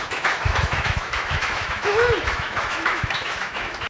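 Audience applauding, a dense run of claps throughout.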